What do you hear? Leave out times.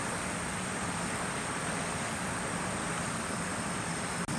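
Steady outdoor background noise: a low hum like distant road traffic, with a constant thin high-pitched tone above it and a fainter high tone that comes and goes.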